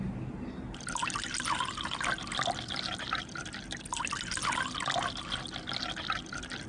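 Tea poured from a cocktail shaker through its cap into a glass of ice, starting about a second in. The liquid splashes and trickles unevenly over the ice.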